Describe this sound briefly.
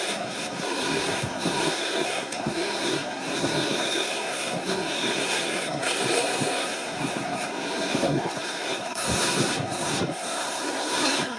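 Turning tool cutting into pale wood spinning on a wood lathe: a continuous rough scraping as shavings peel off, uneven from moment to moment. Underneath it runs the running lathe's steady whine.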